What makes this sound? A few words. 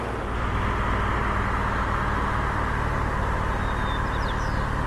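car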